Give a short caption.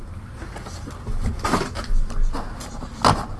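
Trading card pack wrapper crinkling and thick cards being handled.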